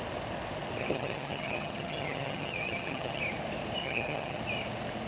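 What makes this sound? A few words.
bird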